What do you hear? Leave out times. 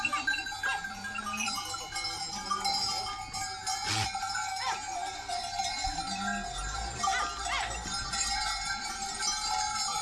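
A large herd of goats bleating over and over, many calls overlapping, with animal bells ringing steadily underneath.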